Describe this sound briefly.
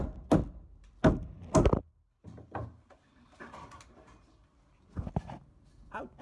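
DeWalt pneumatic coil nailer firing nails into wooden door-frame lumber.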